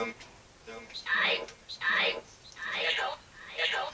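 Short fragments of whispered and half-voiced speech, a syllable or word at a time with brief gaps between.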